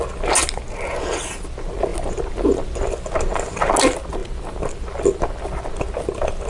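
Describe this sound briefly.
Close-up eating sounds: a person slurping and chewing japchae's wide glass noodles, with many short wet smacks and clicks from the mouth.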